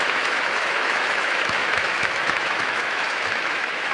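A large audience applauding, a steady dense clapping that eases off slightly near the end.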